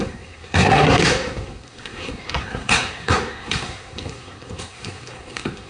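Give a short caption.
Split spruce root being pulled through holes in birch bark to tighten a stitch.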